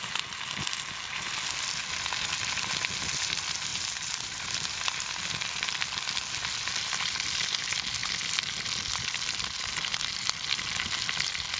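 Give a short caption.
Thick beef steak searing in foaming butter in a hot pan.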